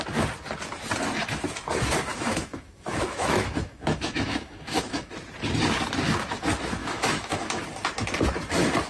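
Nylon pouch fabric and MOLLE webbing rustling and scraping as a US Army water bottle pouch's straps are worked into the webbing of a pack, with scattered small clicks and one sharper knock about eight and a half seconds in.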